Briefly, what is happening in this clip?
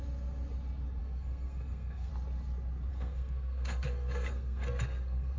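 Hitachi Zaxis 110 excavator's diesel engine running steadily under digging load, with a low drone.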